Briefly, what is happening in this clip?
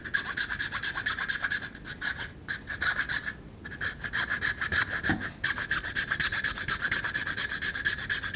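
Small file rasping on the clear plastic of a GoPro housing in quick repeated strokes, smoothing the edge of a hole melted through with a hot scalpel.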